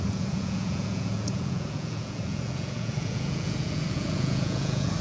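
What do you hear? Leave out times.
A car engine running with a steady low hum over road noise.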